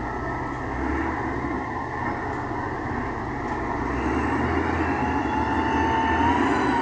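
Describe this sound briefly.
Motor grader working a crushed-rock road.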